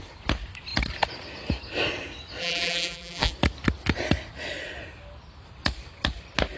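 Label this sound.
batoning knife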